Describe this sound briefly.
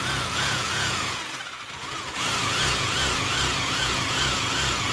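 Black+Decker jigsaw cutting a curve in steel plate.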